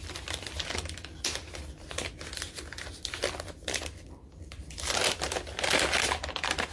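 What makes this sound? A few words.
wrapping paper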